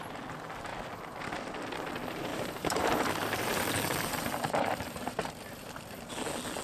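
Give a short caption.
Downhill mountain bikes riding over a rocky dirt trail: tyres crunching on dirt and rock, with rattling and knocks from the bikes.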